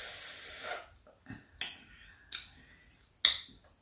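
A breath, then crisp crunches of chewing raw green mango: three sharp loud ones roughly a second apart, with fainter mouth clicks between.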